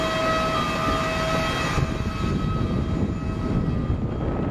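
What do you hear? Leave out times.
Jet aircraft whine on the apron: a steady rush with several high steady tones.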